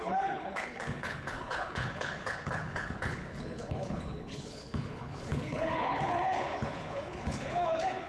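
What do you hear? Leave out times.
Basketball game on an indoor court: a ball bouncing on the hard floor while players call out to each other, all echoing in a large sports hall.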